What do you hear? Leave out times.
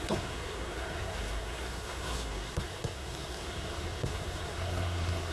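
Car door sounds as someone opens the driver's door and gets in.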